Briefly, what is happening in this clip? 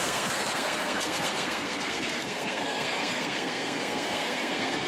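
Carriages of a steam train rolling steadily across a steel truss railway bridge.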